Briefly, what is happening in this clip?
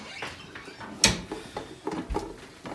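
Two frying pans clinking and knocking together as one is held upside-down over the other and their handles are gripped.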